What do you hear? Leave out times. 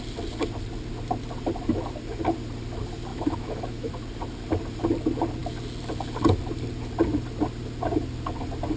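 Small waves lapping and slapping against a fishing boat's hull in uneven knocks, over a steady low hum.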